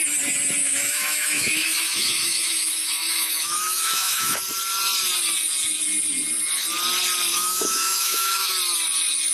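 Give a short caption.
Small handheld rotary tool running a polishing wheel against a steel knife blade: a steady motor whine whose pitch sags and recovers as the wheel is pressed on and eased off, over the hiss of the wheel rubbing the metal.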